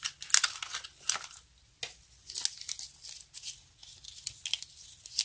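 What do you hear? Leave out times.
Thin holographic nail transfer foil crinkling and rustling in quick, irregular crackles as the rolls are unrolled and handled.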